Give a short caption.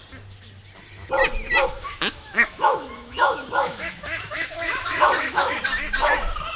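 Farmyard poultry calling.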